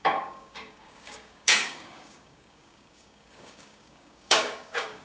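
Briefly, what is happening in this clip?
Metal hand tools clinking and knocking as they are handled and set down.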